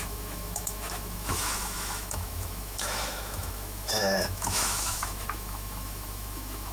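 A few scattered computer keyboard keystrokes and mouse clicks over a steady low hum, with one brief louder burst of noise a little past halfway.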